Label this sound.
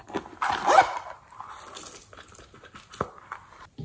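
squeeze toy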